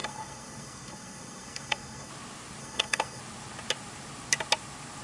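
Irregular light clicks and taps of a plastic trimmer adjustment tool knocking against a trim pot and the plastic case as it probes for the calibration pot inside a multimeter, about eight ticks with some in quick pairs.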